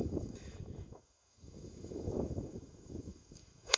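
A golf club strikes a golf ball on a tee shot: one sharp, crisp crack just before the end. It is struck cleanly, a shot the playing partner says was fizzed.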